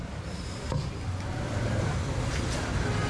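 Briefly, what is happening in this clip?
Heavy butcher's cleaver chopping through a goat leg into a wooden log chopping block.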